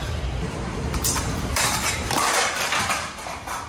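Skateboard wheels rolling on concrete with a steady rumble, broken by several sharp clacks of the board, the loudest a little past two seconds in.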